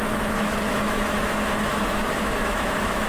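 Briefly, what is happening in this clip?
Sapporo Municipal Subway 9000 series train running at speed through the tunnel on its rubber tyres, heard from inside the car: a steady, loud running noise with a steady hum.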